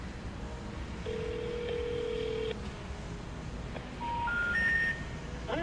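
Telephone call audio heard through a mobile phone's earpiece. A single line tone holds for about a second and a half, then three short rising tones sound about two seconds later: the special information tone that signals the number is disconnected or no longer in service.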